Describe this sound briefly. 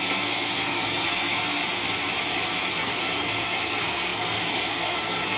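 Large band sawmill running steadily: a constant mechanical drone of the saw's drive and blade, with a steady hiss on top and no break or change in level.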